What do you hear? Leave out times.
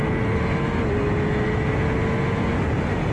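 Kawasaki ZX-10R inline-four engine at racing speed, heard from an onboard camera with heavy wind rush.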